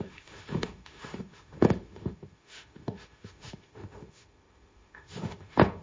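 A Pomeranian puppy digging and scratching at its plush dog bed: irregular soft scratches and rustles of paws and snout on the fabric, loudest about one and a half seconds in and again about five and a half seconds in.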